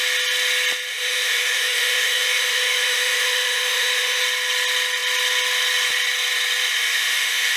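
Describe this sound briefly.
Metal lathe spinning a large rusty steel disc while the cutting tool takes a facing pass across it, throwing chips: a loud, steady machining sound with a constant whine.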